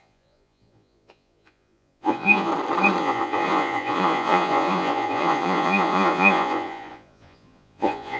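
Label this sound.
mixer grinder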